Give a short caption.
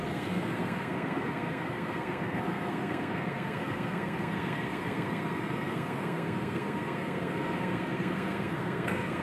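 Chicken meat slicing machine running steadily as it carries chicken pieces on its conveyor belt through the cutting blades: a continuous mechanical rumble with a steady high whine.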